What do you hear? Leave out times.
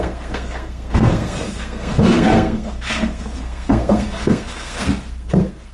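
Unpacking a heavy benchtop planer.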